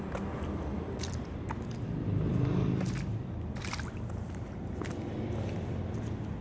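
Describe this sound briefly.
Footsteps on pavement as someone walks.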